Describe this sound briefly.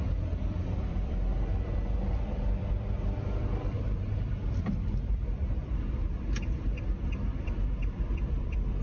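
Steady, deep road and engine noise inside a moving car's cabin.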